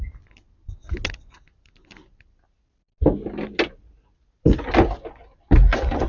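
Loose electrical wires being picked up and handled on a car's bare metal floor pan: small clicks and rattles at first, then three short bursts of rustling and scraping.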